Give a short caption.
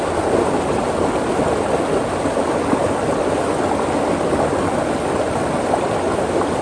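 A rocky stream flowing steadily, water rushing and splashing over and between stones.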